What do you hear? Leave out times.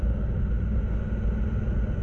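Motorcycle riding at a steady cruise, heard from a helmet camera: heavy low rumbling wind buffeting on the microphone mixed with the engine's running note.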